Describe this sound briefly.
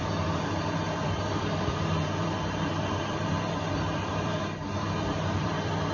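Airtowel S9 hand dryer running, its fan blowing a steady, powerful rush of air over a low motor hum.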